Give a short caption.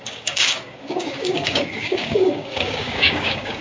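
Pigeons cooing in wavering low calls.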